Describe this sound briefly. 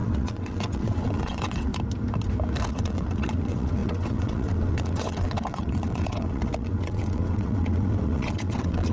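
Old window tint film being peeled slowly off the rear glass, crackling with many irregular small ticks as it comes away from the glass, over a steady low rumble.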